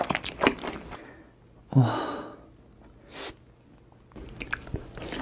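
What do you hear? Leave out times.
Close-miked crunchy chewing of a red crumb-coated fried snack: dense, rapid crunches.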